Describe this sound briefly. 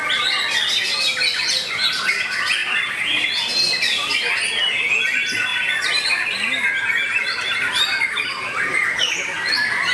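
White-rumped shama (murai batu) singing without a break: a dense, varied run of loud whistles, chirps and fast trills, with a level high trill returning several times, over other songbirds.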